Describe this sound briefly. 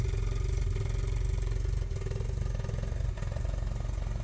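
Opel Manta B GSI's fuel-injected four-cylinder engine idling steadily with a deep exhaust note.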